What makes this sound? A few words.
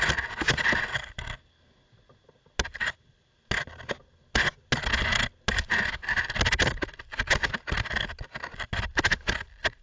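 microphone noise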